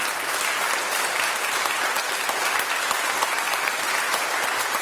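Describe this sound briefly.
Audience applauding.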